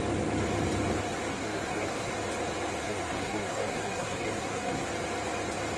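Steady mechanical hum and noise of a locomotive heard from inside its cab, with a faint steady tone running through it; it drops a little about a second in.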